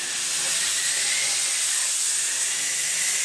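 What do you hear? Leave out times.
Metal-cutting torch hissing steadily as it cuts a welded hinge out of a steel dump truck bed.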